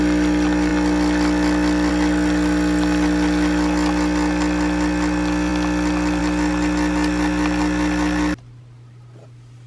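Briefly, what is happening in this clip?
Clicks and knocks of a Nespresso coffee machine being loaded and set going.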